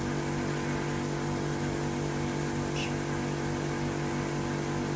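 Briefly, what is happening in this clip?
Self-service car wash machine's motor-driven pump running with a steady hum under a constant hiss of spray from the wash gun. The machine is in foam mode, with the foam still travelling down the 15-metre hose to the gun.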